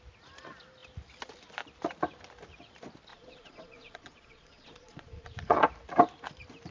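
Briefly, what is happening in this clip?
Chickens clucking.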